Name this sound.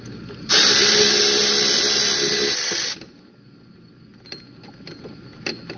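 power tool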